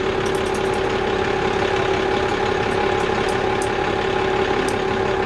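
An engine idling steadily, with a constant hum over an even rumble.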